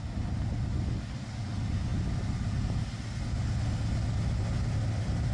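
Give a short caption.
Union Pacific diesel freight locomotives approaching.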